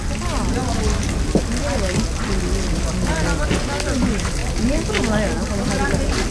water fall, Ginkakuji gardens, Kyoto - golden coins, red fishes, piled happiness
gardens sonority, kids